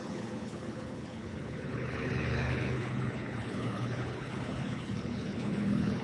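Motorcycle engine running. Its steady hum grows louder from about a third of the way in, over general road noise.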